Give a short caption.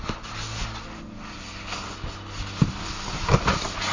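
Scraping and rustling of clothes and gear against rock as someone squeezes through a narrow cave passage.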